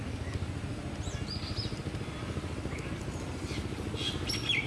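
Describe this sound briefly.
Birds chirping in short, high notes.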